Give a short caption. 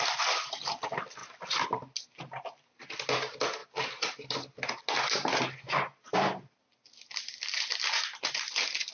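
Trading cards being shuffled and set down, with the crinkle of a shiny foil card pack wrapper being handled and torn open.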